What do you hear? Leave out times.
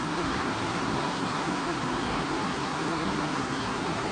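Steady rain, an even hiss.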